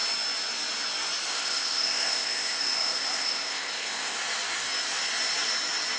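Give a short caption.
A few light metallic clicks.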